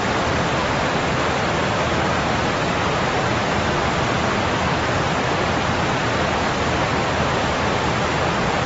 Devils Den State Park - Night Time Campground Sounds
Night time sounds of Campground E at Devils Den State Park. It is mostly quiet with the exception of Lee Creek running in the background.
Arkansas, United States, 15 April 2022